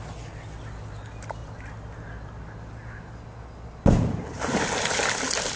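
A large firecracker explodes in bog water about four seconds in with one sharp bang. The thrown-up water then patters and splashes back onto the surface for about two seconds.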